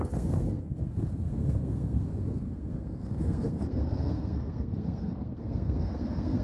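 Wind blowing across the camera microphone, a loud, low-pitched noise that starts suddenly and keeps on steadily.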